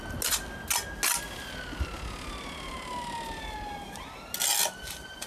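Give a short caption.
An emergency-vehicle siren wailing.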